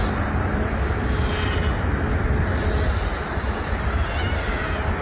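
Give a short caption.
OMP Hobby M2 V2 electric RC helicopter flying, its motor and rotors making a high, insect-like whine.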